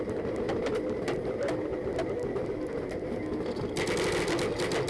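Paintball markers firing: scattered sharp pops, then about four seconds in a dense, rapid string of shots from a marker fired close by. A steady hum runs underneath.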